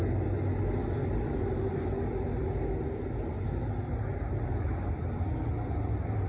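IMCA Modified dirt-track race cars' V8 engines running hard as the field laps the oval, a loud, steady drone.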